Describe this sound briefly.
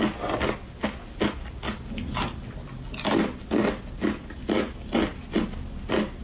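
Hard clear ice being bitten and chewed close to the mouth.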